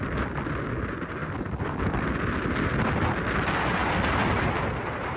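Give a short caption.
Sea surf breaking and washing up a sandy beach, with wind buffeting the microphone.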